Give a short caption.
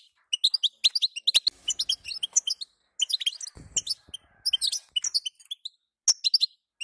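European goldfinch twittering: rapid, high chirps strung into long phrases with short pauses between them.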